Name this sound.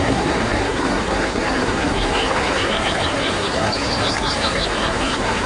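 stream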